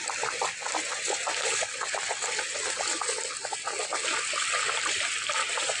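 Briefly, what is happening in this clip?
Large metal pot of chicken broth boiling hard over a wood fire: a steady rush of rapid bubbling and small pops.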